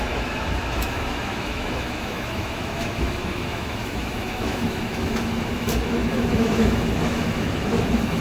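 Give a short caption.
Seoul Metro 2000-series electric subway train running, heard from inside the carriage.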